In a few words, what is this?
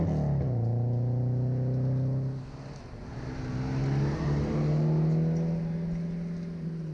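car engine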